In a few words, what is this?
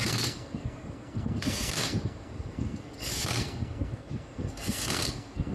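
cordless drill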